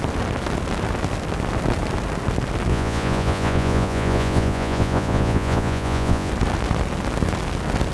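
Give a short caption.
Steady hiss with scattered crackles and pops, the noise of an old film transfer with no other sound on it.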